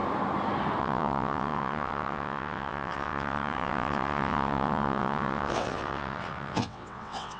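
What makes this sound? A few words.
spoon and pot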